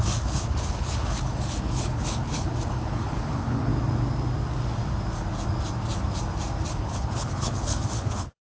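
Small hand blade scraping along the edge of a painted wooden cutout letter in quick, repeated scratchy strokes, about four a second, with a lull of a couple of seconds in the middle, over a low steady hum.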